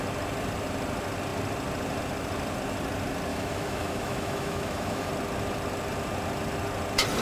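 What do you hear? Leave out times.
Steady engine and airflow hum in a Boeing 737 full flight simulator cockpit during a single-engine approach.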